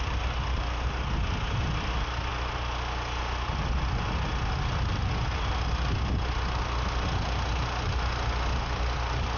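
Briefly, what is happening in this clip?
John Deere 1032 two-stage snowblower, modified with a 16 hp engine, running steadily under load while throwing snow. The engine's low, even note grows a little louder as the machine comes closer.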